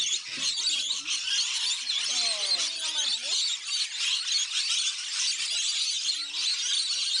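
A large flock of rainbow lorikeets screeching and chattering without a break: a dense, shrill din of many overlapping calls.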